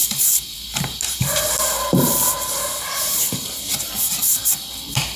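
Hands handling a rolled-out disc of wheat-and-jaggery dough on a wooden board: soft rubbing with a few sharp knocks of wood on wood, the loudest about two seconds in and again near the end.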